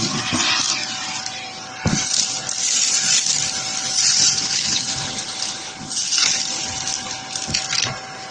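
Shark vacuum running with its nozzle in a pile of fluff, popcorn kernels and craft bits: a steady motor whine over rushing air, with the bits crackling as they are drawn up. There is a sharp knock about two seconds in.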